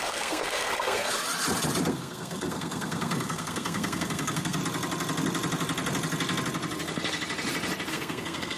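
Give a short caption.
A small engine running with a fast, even chatter. It gets louder and steadier.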